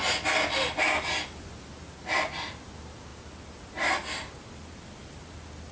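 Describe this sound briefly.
A woman imitating a panting dog.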